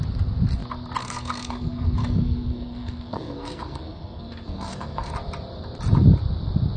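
Ratchet wrench clicking in short bursts as the socket tightens the timing chain cover bolts on a Toyota 1ZZ-FE engine, over low bumping rumble that is loudest about five and a half seconds in.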